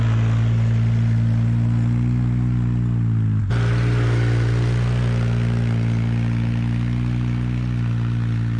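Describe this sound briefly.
2005 Polaris Sportsman 700 EFI ATV's twin-cylinder engine running steadily under throttle.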